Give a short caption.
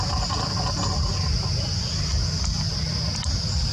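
Steady high-pitched drone of insects in the forest, over a continuous low rumble.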